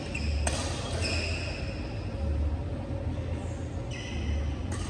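Badminton rally: sharp racket strikes on the shuttlecock, one about a second in and another near the end, with sneakers squeaking on the court floor in between, over a low rumble.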